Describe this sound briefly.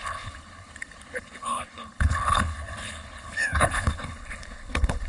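Handling rumble and knocks on a handheld camera over flowing river water.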